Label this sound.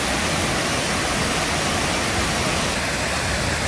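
waterfall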